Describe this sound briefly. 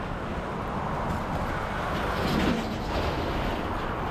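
Steady highway traffic noise from trucks and cars passing close alongside, mixed with wind rumble on the microphone of a camera riding on a moving bicycle.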